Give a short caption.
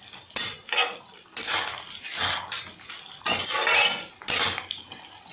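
Spatula scraping and knocking against a pan as a thick meat curry is stirred, in irregular clanks and scrapes.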